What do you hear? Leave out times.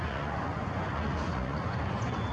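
Steady road-traffic noise, a constant even rumble and hiss with no break.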